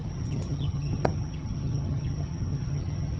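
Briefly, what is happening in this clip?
Outdoor ambience: scattered short bird chirps and calls over a steady low rumble and a steady high-pitched whine.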